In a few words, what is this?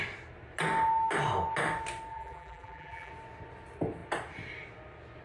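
ping pong ball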